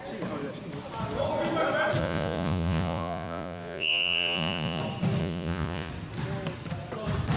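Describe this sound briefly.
Basketballs bouncing on a hardwood gym floor in a large hall, with repeated sharp bounces under the indistinct chatter of many players.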